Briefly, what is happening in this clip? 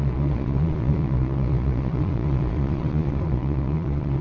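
Steady engine and tyre rumble heard inside the cabin of a car cruising on an open road.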